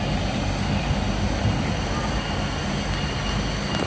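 Heavy diesel engine running steadily at low revs, an even low hum, with a brief click near the end.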